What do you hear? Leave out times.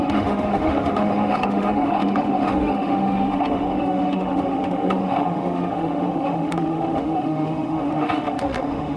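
Bicycle riding noise picked up by a camera mounted on the handlebars: a steady rolling hum throughout.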